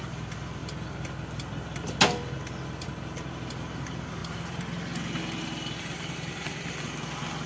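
1995 Daihatsu Feroza's 1.6-litre four-cylinder engine idling smoothly and steadily, with a single sharp click about one and a half seconds in.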